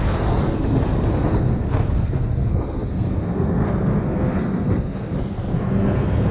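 Sea-Doo RXP-X jet ski running at speed, its engine drone mixed with heavy wind buffeting on the onboard microphone.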